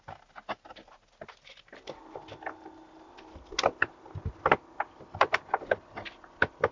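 Irregular light clicks and knocks of glued wooden blocks being shifted and pressed into place in pipe clamps, busier in the second half, over a faint steady hum that comes in after a couple of seconds.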